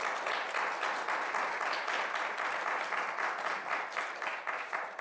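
Audience applauding, a dense steady clapping of many hands that tapers off near the end.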